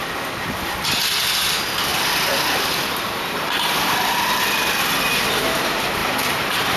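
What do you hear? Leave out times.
Busy street noise with small motor scooter and motorcycle engines passing close by.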